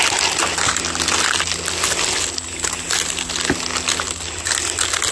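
Footsteps crunching and crackling through dry logging slash, with dead sticks and twigs snapping underfoot in an irregular patter and a sharper snap about three and a half seconds in.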